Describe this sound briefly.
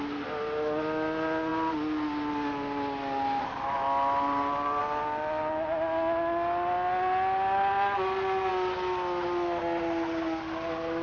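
2020 Yamaha R6's inline-four engine heard from the rider's seat at speed, the revs rising and falling in long sweeps as the bike accelerates and backs off, with wind and road noise underneath.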